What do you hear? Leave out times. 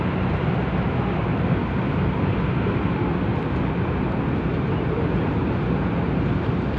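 Steady rumble and rush of an MTR metro train running, heard from inside the carriage.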